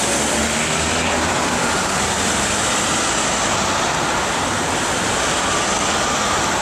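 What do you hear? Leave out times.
A column of cars driving past on a city street, a steady run of engines and tyre noise.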